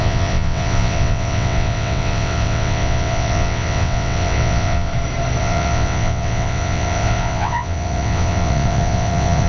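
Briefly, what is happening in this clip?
Cab sound of a Vossloh G 1206 diesel locomotive under way: a steady low engine drone and running noise.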